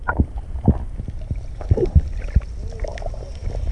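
Muffled water sound heard with the microphone under water: a steady low rumble of moving water with scattered bubbling pops and clicks.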